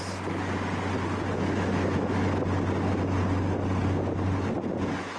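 Triumph TR3A's four-cylinder engine running steadily as the car drives along the road, heard from on board with wind on the microphone. The engine note drops about five seconds in.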